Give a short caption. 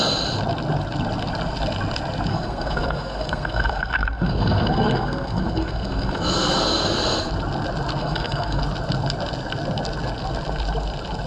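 Scuba diver breathing through a regulator underwater.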